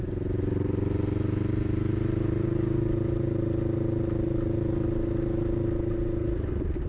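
Honda Rebel 500's parallel-twin engine pulling under way through an aftermarket twin-pipe exhaust, heard from the rider's seat over wind noise. The engine note climbs over the first couple of seconds, holds steady, then drops to a lower, rougher note near the end.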